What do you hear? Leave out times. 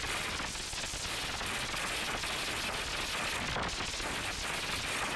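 Loud, continuous, harshly distorted crackling noise from an audio-effects edit, in which the original soundtrack is overdriven beyond recognition.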